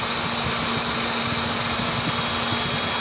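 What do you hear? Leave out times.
Electric drill running steadily at speed, spinning a screw and nylon-insert lock nut while a flat file is held against the nut to grind it into a cone: a constant motor whine with the file scraping on the metal.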